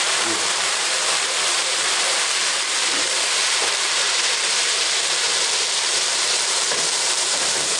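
Wet onion paste frying in hot ghee in a large aluminium pot: a loud, steady sizzling hiss as the water in the paste boils off in steam.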